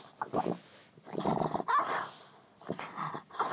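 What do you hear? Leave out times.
French bulldog sniffing in repeated bursts, with several short, high squeaks that bend in pitch between them: a dog begging.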